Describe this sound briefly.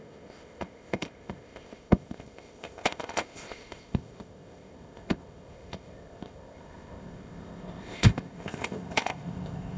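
Flathead screwdriver prying at the metal retaining loop inside a 2019+ Chevy Silverado headrest post guide: a string of sharp, irregular metallic clicks and taps.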